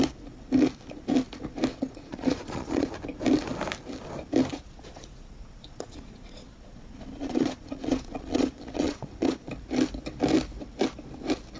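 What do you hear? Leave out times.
Crunchy ice coated in matcha powder being chewed.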